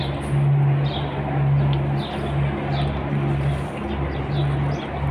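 Small birds chirping, short falling chirps repeating about once a second, over a low steady hum that swells and fades.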